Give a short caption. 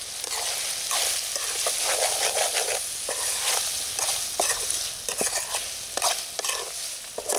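Metal ladle scraping and clinking against an aluminium pot as partridge curry is stirred, with the meat frying and sizzling in the pot.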